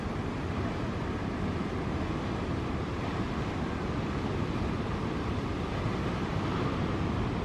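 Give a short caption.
Steady noise of ocean surf breaking, mixed with wind on the microphone.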